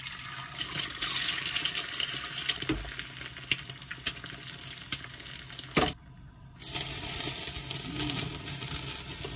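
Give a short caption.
Eggs frying in hot oil in a rectangular nonstick pan, sizzling loudly in two spells with a short break between.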